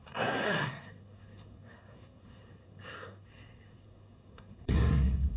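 A lifter's forceful exhale with a falling pitch as he drives up out of a box squat with a loaded barbell, a softer breath a few seconds later, then a sudden heavy thud about four and a half seconds in.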